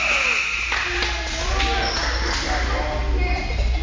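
Voices of spectators and players shouting and talking in a gymnasium, a long falling shout trailing off just after the start, with a couple of sharp thuds and a steady low hum beneath.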